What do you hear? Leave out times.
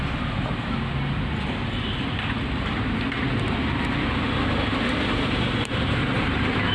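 Steady road traffic noise: a continuous low rumble of passing vehicles.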